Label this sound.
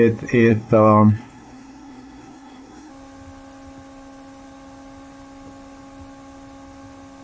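electrical hum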